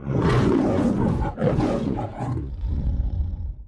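The MGM logo lion roaring: two roars, the second following a short break about one and a half seconds in, trailing into a low rumble that cuts off sharply just before the end.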